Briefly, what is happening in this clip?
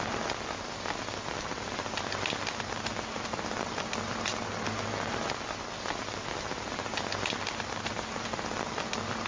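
Steady rain on a tent's fabric roof.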